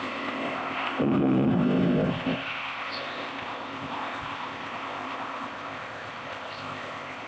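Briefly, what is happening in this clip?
A motor vehicle running past on the road.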